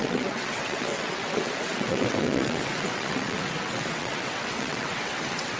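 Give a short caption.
Heavy rain pouring steadily.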